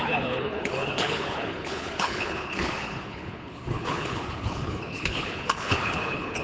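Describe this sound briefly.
Background voices of players and spectators in a large indoor badminton hall, with scattered short thuds and knocks of feet and shuttlecock strikes on the courts.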